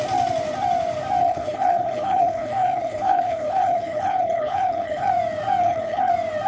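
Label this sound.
siren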